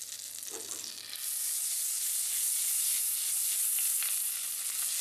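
Butter sizzling in a frying pan with crushed garlic and ginger frying in it: a steady hiss that grows a little louder after about a second.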